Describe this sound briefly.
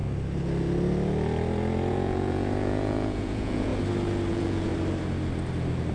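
KTM motorcycle engine under way, its pitch rising and falling as the throttle is rolled on and off through bends.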